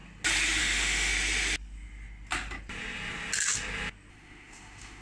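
Dry savoury meal-replacement powder with bits of beans in it, scooped and tipped into a plastic cup: a steady rattling pour of about a second, a short knock, then a second, shorter pour with a sharp rattle about three and a half seconds in.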